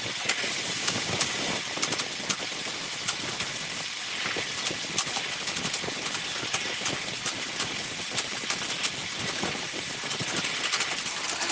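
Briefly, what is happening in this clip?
Belt-driven coil winding machine running, winding enamelled copper wire onto a transformer bobbin.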